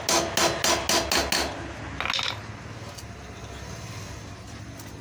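A hammer strikes a 14 mm spanner on the swingarm pivot shaft nut of a Honda CD 70 to knock the stiff nut loose. There are about eight sharp metallic blows at roughly three a second, then a brief clink about two seconds in.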